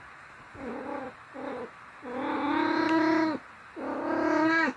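A cat meowing four times: two short calls, then two long drawn-out calls, each dropping in pitch at its end.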